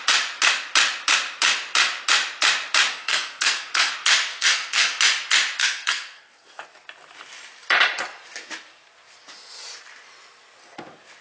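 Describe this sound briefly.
Claw hammer tapping on the metal of an Allis-Chalmers power director clutch assembly: a few irregular blows first.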